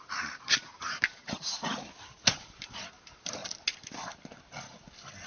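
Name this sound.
dog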